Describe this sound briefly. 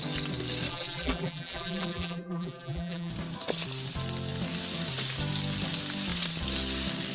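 Chopped garlic, onion and ginger sizzling in hot oil in a wok, stirred and scraped with a metal spatula, with scattered clicks of the spatula on the pan.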